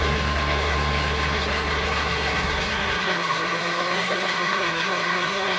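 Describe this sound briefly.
Electric motor of a Lionel operating coal accessory running steadily with a buzzing drone.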